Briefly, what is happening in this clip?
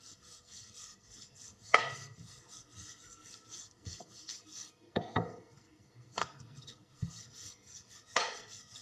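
Wooden rolling pin rolling out a potato-stuffed paratha on a marble counter.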